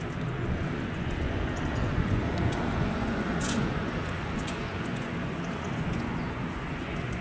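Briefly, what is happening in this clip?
Steady outdoor traffic noise.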